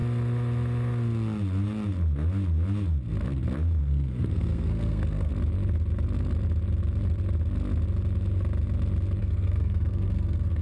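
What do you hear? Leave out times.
AGM 30cc two-stroke petrol engine of a large radio-control model plane running on the ground, close to the microphone.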